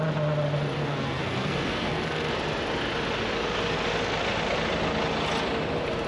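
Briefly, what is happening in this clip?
A large tour coach's engine running close by, over the steady noise of street traffic.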